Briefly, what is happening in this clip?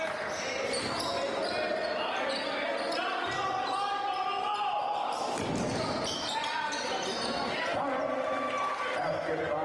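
A basketball bouncing on a gym's hardwood floor during play, with short impacts heard among crowd voices and shouts that echo in the hall.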